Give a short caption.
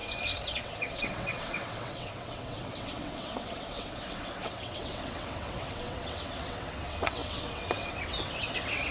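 Wild birds singing and chirping, many short high calls scattered throughout.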